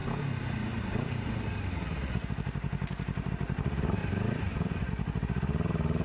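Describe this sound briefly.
Honda CBR250RR's parallel-twin engine running under the rider, its pitch falling and rising several times as the bike slows and changes gear.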